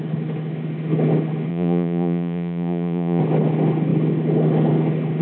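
Steady low hum, with faint soft scratches and rustles from a pen moving up graph paper as a point is counted out and plotted.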